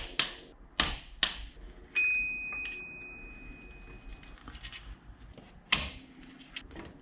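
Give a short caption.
Hand tools working on the engine.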